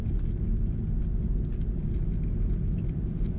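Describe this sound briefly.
Airbus A330-300 cabin noise while taxiing after landing: a steady low rumble from the engines at idle and the undercarriage rolling, with a faint hum and a few light clicks and rattles.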